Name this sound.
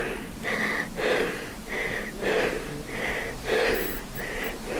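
breathing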